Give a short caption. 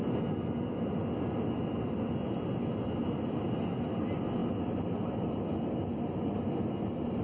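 Jet airliner engines heard from inside the passenger cabin during the takeoff roll.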